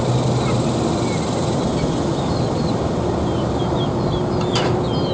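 Rural outdoor ambience: small birds chirping in quick short notes from about halfway through, over a faint steady high buzz of insects, with a single sharp click about four and a half seconds in.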